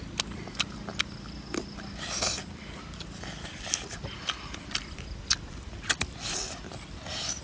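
Person eating roasted duck: close chewing and biting, with scattered sharp clicks and smacks of the mouth and a few short soft rasps.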